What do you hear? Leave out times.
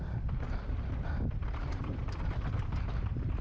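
Heavy wind buffeting on the microphone over a steady clatter and rattle of a downhill mountain bike ridden fast over a dry, dusty trail.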